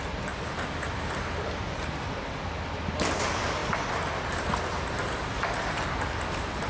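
Table tennis ball clicking off rackets and the table in a rally: a run of short, sharp taps that starts with a loud hit about three seconds in. Fainter ball taps come before it.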